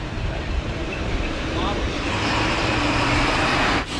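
Road traffic noise: a passing vehicle whose rushing sound grows louder toward the end, with faint voices in the background.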